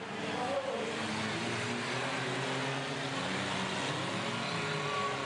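Several demolition-derby cars' engines running and revving at once in a steady, loud din, their pitch rising and falling.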